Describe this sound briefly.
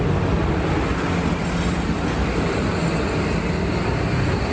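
Steady road traffic noise.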